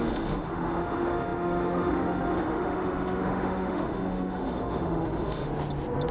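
Toyota Vitz GRMN's supercharged four-cylinder engine pulling at a fairly steady pitch on a circuit lap, with small dips in pitch about half a second in and near the end, heard from inside the cabin along with tyre and road noise.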